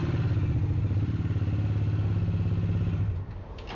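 Bajaj Dominar 400's single-cylinder engine running at a steady idle, with an even pulsing beat, until it drops away about three seconds in; a couple of short clicks follow near the end.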